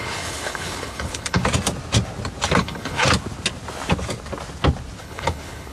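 Plastic trim frame of a car head unit being pressed onto the dashboard: a scatter of light plastic clicks and knocks, the sharpest a little past three seconds and near five seconds in.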